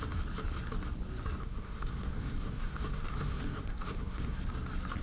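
A stirring stick scraping and ticking against the inside of a small mixing cup as two-part polyurethane resin is stirred, a quick irregular run of light scrapes and clicks. The resin is being worked to bring out bubbles before pouring.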